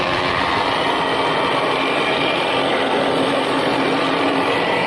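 Handheld electric air blower blasting dust out of an air cooler's fan grille: a steady, loud rush of air over the motor's whine that starts suddenly.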